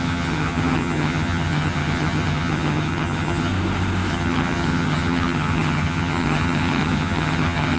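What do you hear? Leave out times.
Crawler bulldozers' diesel engines running steadily under load as they push dirt.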